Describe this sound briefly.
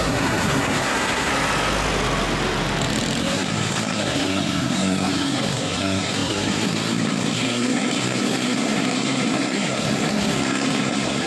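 Small engine of a modified riding lawn mower running hard and continuously while pulling a weight sled.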